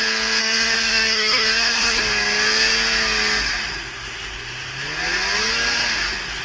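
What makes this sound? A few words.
snowmobile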